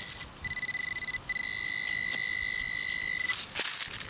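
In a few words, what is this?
pinpointer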